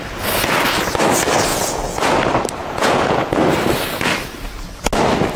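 Fireworks and firecrackers going off: a run of sharp bangs amid dense crackling and hissing, the sharpest bang about five seconds in.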